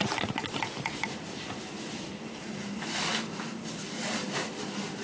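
A few light clicks and knocks in the first second, then faint rustling of clothing fabric as a skirt is shifted round and adjusted.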